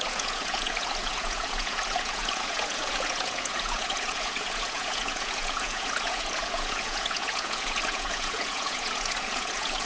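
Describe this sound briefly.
Steady rushing and trickling of running water, like a babbling stream, unchanging throughout.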